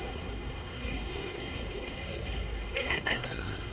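A basting brush knocking against a small metal sauce cup: a couple of light clinks near the end, over a steady low background rumble.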